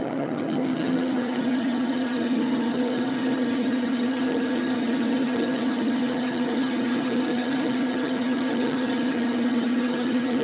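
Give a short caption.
Metal lathe running with its tool taking a facing cut on a machined hub, coolant flowing.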